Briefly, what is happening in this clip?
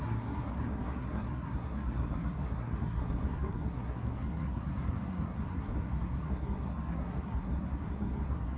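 Heavy vehicle engine idling steadily: a low, even hum with a constant pitch, growing slightly louder over the stretch.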